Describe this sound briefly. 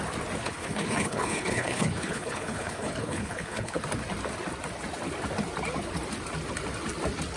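Rented pedal boat under way, its paddle wheel turning in the water with a steady churning and small irregular knocks.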